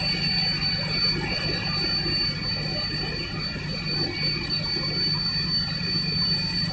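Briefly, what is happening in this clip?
Hydraulic press line machinery running in a factory hall: a steady low hum with a constant high-pitched whine over it.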